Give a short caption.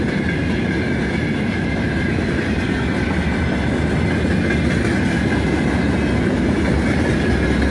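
Freight train of open gondola wagons rolling past close by: a steady loud rumble and clatter of steel wheels on the rails, with a faint, wavering high ringing from the wheels above it.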